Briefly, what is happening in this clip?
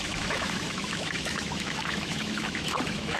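Kayak paddle strokes.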